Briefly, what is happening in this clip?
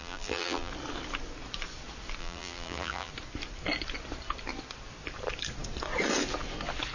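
Close, wet mouth sounds of a person biting and chewing soft braised pork belly in chili oil, with many short sharp smacks and clicks.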